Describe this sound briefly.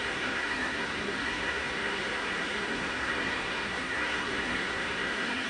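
Glowforge Plus laser cutter running a job: the steady rush of its cooling fans and an external exhaust fan, with several steady whining tones over it.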